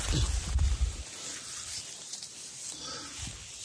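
Twigs and wet leaves brushing and scraping against a rain jacket and clip-on microphone while pushing through dense undergrowth. A short wordless vocal sound and a knock on the mic come in the first second. After that there is a quieter steady hiss of light rain with faint rustling.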